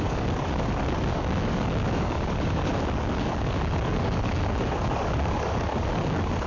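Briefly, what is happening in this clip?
1981 Great Lakes biplane's air-cooled four-cylinder piston engine and propeller running steadily and loudly at low power while the aircraft sits still on the ground, heard from the open cockpit.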